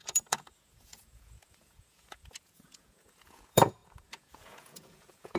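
Metal clicks and knocks of a chainsaw rotary cutting table's locking knob and fittings as it is loosened, swung to a new angle and locked again. A few light clicks come early, one loud knock about three and a half seconds in, and a quick cluster near the end.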